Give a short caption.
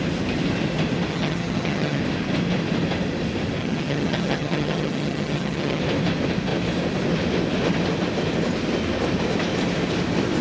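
Freight train rolling past, a steady rumble of steel wheels on rail with clickety-clack from the cars.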